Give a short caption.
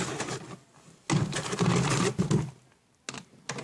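Handling noises from a cardboard shipping box and objects on a wooden desk: several bursts of rustling, clattering and thudding with short quiet gaps.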